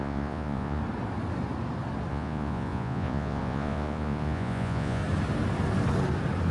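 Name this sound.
traffic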